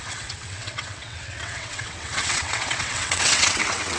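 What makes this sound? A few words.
rustling plants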